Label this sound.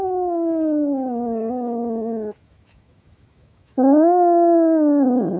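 cat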